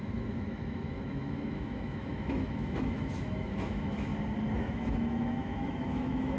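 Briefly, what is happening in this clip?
Train running and gathering speed.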